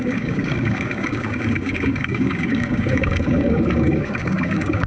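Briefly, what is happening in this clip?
Underwater gurgling and bubbling from scuba divers' exhaled regulator bubbles, with steady water noise, picked up through an underwater camera.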